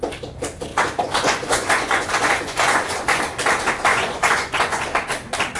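Audience applauding: many hands clapping, starting a moment in, filling out within about a second, then cutting off abruptly near the end.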